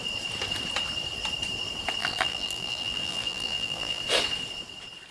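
A cricket trilling on one steady high note, with scattered light clicks of plates and utensils and a brief rustle about four seconds in; the sound fades out near the end.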